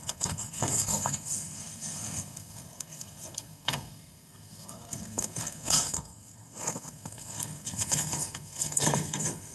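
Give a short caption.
Small metallic clicks and light scraping as a motherboard's CMOS coin-cell battery is worked loose from its metal retaining clip.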